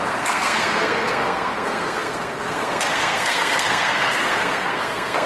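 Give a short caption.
Ice hockey play: a steady noise of skates scraping and carving the ice, with scattered sharp clacks of sticks and puck.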